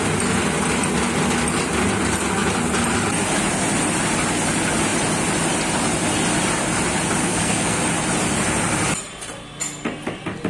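Concrete drum mixer running loudly and steadily. About nine seconds in it gives way to quieter scraping and a quick run of taps as a trowel packs wet concrete into plastic tile moulds.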